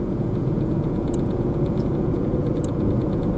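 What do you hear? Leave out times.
Car driving along a road, heard from inside the cabin.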